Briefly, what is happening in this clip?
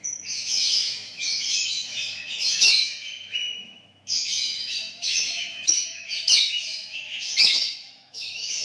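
Sooty-headed bulbul (kutilang) singing vigorously.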